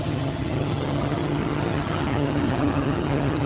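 Steady city street traffic noise, a low rumble of vehicles.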